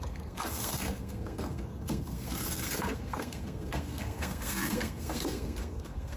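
Braided rope being pulled loose and slid off a taiko's stretching rig, a rustling rub of cord with scattered light clicks and knocks, about one every second.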